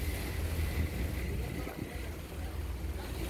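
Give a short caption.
Steady low rumble on the open deck of the moving Staten Island Ferry: wind buffeting the microphone, mixed with the ferry's engine.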